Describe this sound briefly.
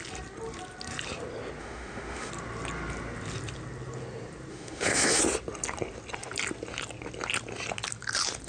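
Close-miked eating, with a person chewing and biting mouthfuls of curry and rice: a run of sharp crunches and wet mouth clicks.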